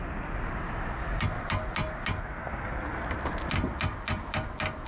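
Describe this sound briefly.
Hammer blows on a steel bolt in the front knuckle of a Can-Am X3, driving at a ball-joint bolt that is stuck.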